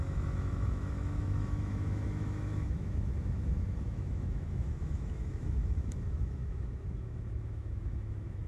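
TVS Raider 125's single-cylinder engine running at speed while riding, with heavy wind rumble on the handlebar-mounted phone's microphone. The engine note fades about two and a half seconds in, leaving mostly wind and road rumble.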